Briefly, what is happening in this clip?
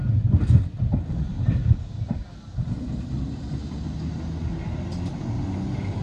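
Glasgow Corporation tram No. 22, an electric double-deck tramcar, running past on its rails.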